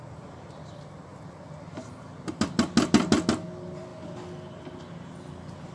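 A rapid run of about eight sharp knocks within about a second, around the middle, like a kitchen utensil tapped against a mixing bowl while butter is added, with a faint ring after.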